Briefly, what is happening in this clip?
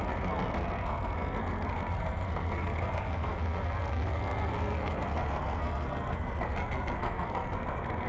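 Freight cars of a passing mixed freight train rolling by at speed.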